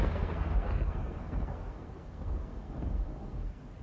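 Thunder rumbling over steady rain, fading away slowly.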